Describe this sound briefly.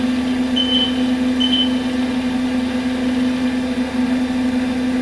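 Data General MV/3200 minicomputer running with a steady low hum while AOS/VS II boots, with a few short high beeps.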